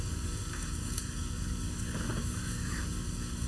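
Steady electrical mains hum with light hiss, with a few faint soft rustles as the false beard is handled.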